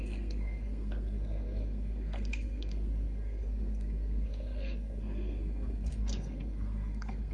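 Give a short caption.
Close-up eating sounds: chewing, with scattered light clicks and rustles of fish and lettuce leaves being handled by hand, over a steady low hum.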